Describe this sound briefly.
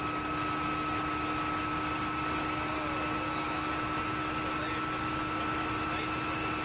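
Bell OH-13 Sioux helicopter heard from inside its cockpit in flight: the piston engine and two-bladed main rotor run steadily, a constant whine over a fast, low throb.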